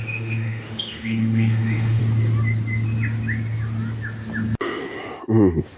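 Bush birds chirping, many short falling calls in quick succession, over a steady low hum that stops about three quarters of the way in. Near the end comes one brief, loud sound close to the microphone.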